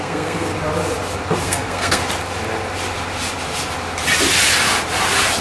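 Rubbing on a car's rear wheel-arch body panel: a few light clicks, then a louder scratchy rub lasting over a second about four seconds in.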